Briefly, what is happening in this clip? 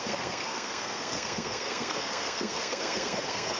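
Rushing, splashing water of a shallow river riffle around a kayak running the rapid, with wind on the microphone.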